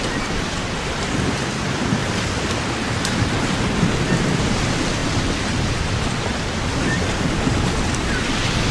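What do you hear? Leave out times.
Stormy sea.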